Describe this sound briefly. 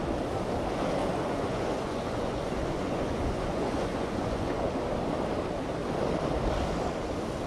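Choppy inlet water surging and breaking, with wind buffeting the microphone and a Tiara 2700 sport-fishing boat running through the waves.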